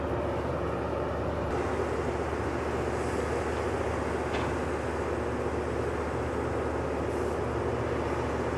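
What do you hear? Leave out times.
Loram rail grinder train passing close, a loud steady rumble of its running machinery and rolling cars.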